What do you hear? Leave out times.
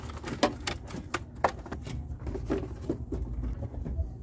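Plastic air filter housing, filter and rubber intake hose being handled and fitted into a car's engine bay: a string of sharp plastic clicks and knocks over a steady low rumble.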